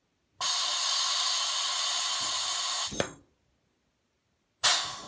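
Pneumatic rivet squeezer hissing with compressed air for about two and a half seconds, ending in a short clunk. A second, shorter hiss of air comes about a second and a half later, with a click in it.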